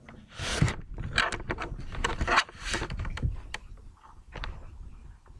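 Handling noise from the recording device being picked up and carried: a rapid run of knocks, clicks and rustling scrapes.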